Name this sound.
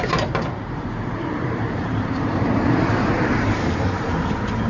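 car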